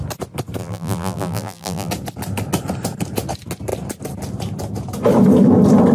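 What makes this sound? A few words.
mud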